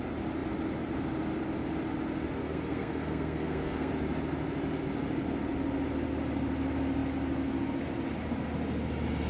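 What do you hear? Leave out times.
Excavator's diesel engine running steadily, its pitch shifting now and then, over water rushing through a breach in a beaver dam.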